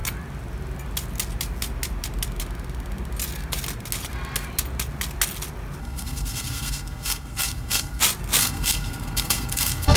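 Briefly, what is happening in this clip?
Crisp fried potato cubes clicking and rattling against a stainless steel mesh strainer and a metal slotted spoon as they are turned.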